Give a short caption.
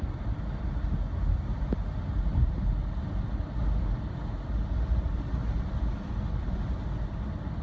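Car driving along a city street: a steady low rumble of road and engine noise.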